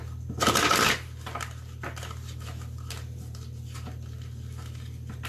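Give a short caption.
Tarot cards being shuffled by hand: scattered soft card clicks.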